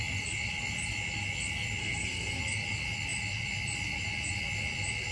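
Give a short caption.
Steady, high-pitched chorus of insects droning without a break, with a fast even pulsing in its highest notes.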